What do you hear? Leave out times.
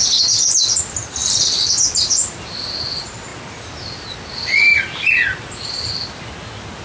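Birds chirping.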